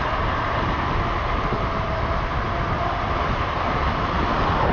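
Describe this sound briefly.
Wind buffeting the microphone and tyre rumble from an electric scooter riding fast on asphalt.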